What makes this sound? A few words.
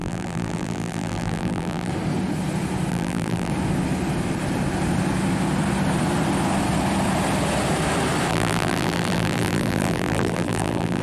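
truck engine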